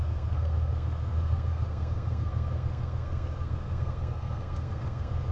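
Bedini pulse motor's magnet rotor spinning with a steady hum and whir, picking up speed with its pickup coil shorted.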